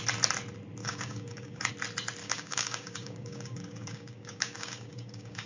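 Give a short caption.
Plastic 3x3 Rubik's cube being turned by hand, its layers clicking and clacking.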